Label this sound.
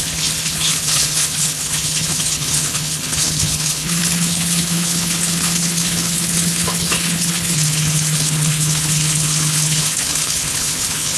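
frying food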